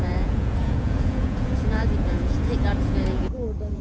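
Steady low road and engine rumble inside a moving Mercedes minibus in a road tunnel, with faint voices over it. About three and a half seconds in, the higher hiss drops away suddenly and the low rumble carries on.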